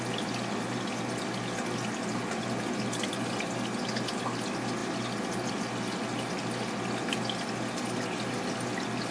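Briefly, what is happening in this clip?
Water steadily pouring and trickling into an octopus's aquarium tank, with a low steady hum underneath.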